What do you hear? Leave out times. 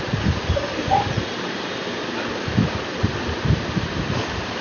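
Pit bull panting with its mouth open, with scattered brief low thumps.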